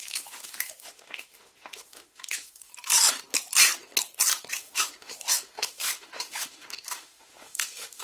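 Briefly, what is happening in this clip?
Crunching and chewing of crispy fried chicken: crackling bites through the fried batter, meat tearing from the bone, and chewing, in a continuous run of short crisp crackles with louder clusters of bites.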